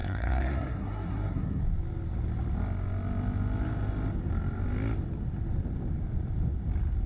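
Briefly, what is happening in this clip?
Off-road racing engine heard on board, revving up and down continuously under hard riding, over a heavy low rumble.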